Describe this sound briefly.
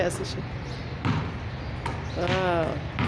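Basketball dribbled on a concrete court.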